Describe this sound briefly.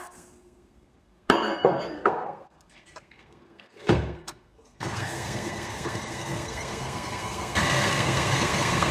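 A few knocks and clatters as the KitchenAid Artisan stand mixer's beater and head are handled.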